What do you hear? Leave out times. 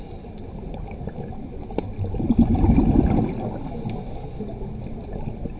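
A scuba diver breathing through a regulator underwater.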